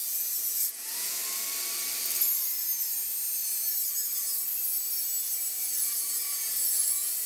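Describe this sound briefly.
Angle grinder with a cut-off disc cutting through lawnmower-blade steel: a steady whine and hiss of the disc in the metal. The motor's whine wavers as the disc bites into the cut.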